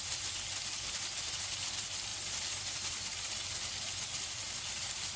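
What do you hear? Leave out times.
Pork loin pieces sizzling steadily in oil in a nonstick frying pan, with a low steady hum underneath.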